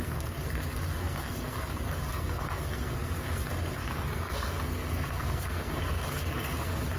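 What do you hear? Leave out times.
Coconut-milk broth simmering in a stainless steel saucepan: steady bubbling with many small pops, over a low steady hum.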